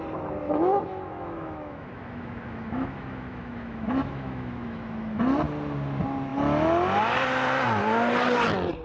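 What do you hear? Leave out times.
Ferrari 488 GTB's twin-turbo 3.9-litre V8 through an FI aftermarket exhaust: a steady idle.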